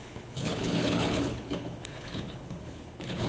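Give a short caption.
Utility knife blade drawn through grip tape, making gritty rasping scrapes in three strokes.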